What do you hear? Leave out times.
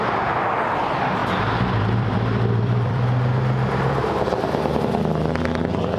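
Vehicle driving at motorway speed: a steady engine drone over road and wind noise, the engine note shifting in pitch a few times.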